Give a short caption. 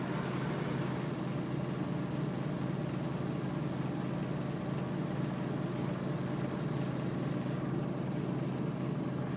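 Scania Omnidekka double-decker bus engine running steadily, heard from inside the passenger saloon.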